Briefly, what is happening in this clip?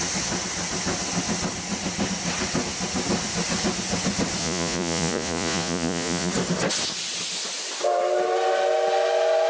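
C56 class 2-6-0 steam locomotive C56 44 hissing steam steadily.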